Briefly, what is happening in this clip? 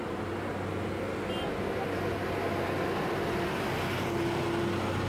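Steady drone of motor traffic.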